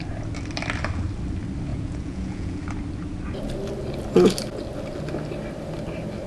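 Close-miked chewing of a smoked hot link sausage, soft wet mouth sounds throughout. A brief louder smack or hum of the mouth comes about four seconds in.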